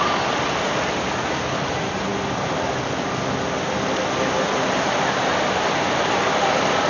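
Steady rush of a large fountain's water jets splashing into their pool.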